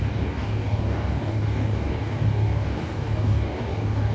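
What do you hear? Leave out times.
Cummins ISL9 diesel engine of a NABI 40-foot transit bus running steadily under way: a deep, even, pulsing drone with road noise and a faint steady high whine above it.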